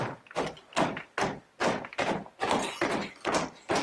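Boots stamping on a stage floor in a marching drill: a quick, slightly uneven run of heavy thumps, about three or four a second, each ringing briefly in the room.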